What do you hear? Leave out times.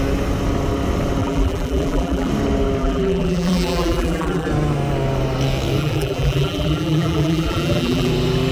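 Racing go-kart engine heard from onboard, its revs climbing and falling again and again as it accelerates out of corners and backs off into the next.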